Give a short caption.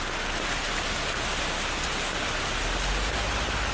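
Steady rain falling, a dense, even patter of drops.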